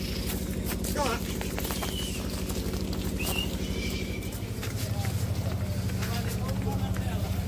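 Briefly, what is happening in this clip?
Ponies being led on a paved lane, their hooves clopping.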